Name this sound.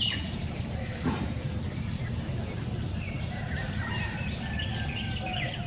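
bird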